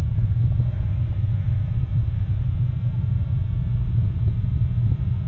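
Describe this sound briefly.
Steady low rumble of wind buffeting an outdoor camera microphone.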